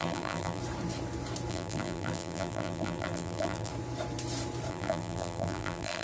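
Metal spoon scraping and clicking in a small nonstick skillet, stirring crumbled sausage and flour as it browns for gravy. Two louder knocks come near the end.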